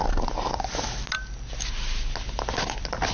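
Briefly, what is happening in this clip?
Border collie gnawing a bone: a dense, irregular run of sharp crunches and clicks of teeth on the bone.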